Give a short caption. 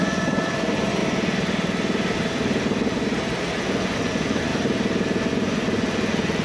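Helicopter running: a steady rotor and turbine noise with a low beating and a few faint, steady whines above it.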